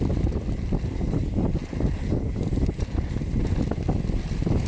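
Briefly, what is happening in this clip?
Heavy wind buffeting on an action camera's microphone as a mountain bike is ridden fast downhill on a dirt trail. Many rapid knocks and rattles from the bike jolting over bumps run through it.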